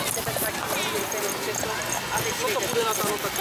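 Several voices calling and shouting over one another, with a few sharp knocks scattered through.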